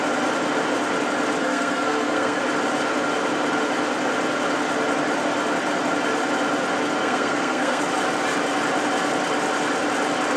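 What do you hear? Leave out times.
Metal lathe running steadily: a dense mechanical hum with several steady whining tones.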